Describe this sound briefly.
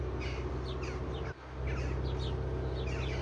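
Small birds chirping: many short, high chirps repeated throughout, over a steady low hum.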